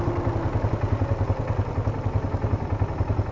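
Polaris Sportsman 570 ATV's single-cylinder engine running at low revs, a steady low pulse of about ten beats a second.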